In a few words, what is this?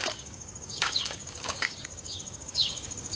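knife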